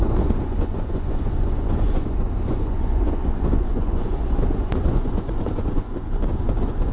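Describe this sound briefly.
Harley-Davidson Ultra Limited touring motorcycle riding at road speed: steady engine and road noise mixed with wind rushing over the microphone.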